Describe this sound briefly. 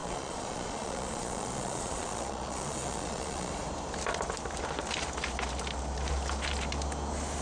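Aerosol spray paint hissing in short, repeated bursts onto a freight car's side, with scattered clicks and scuffs from the can and shoes on gravel.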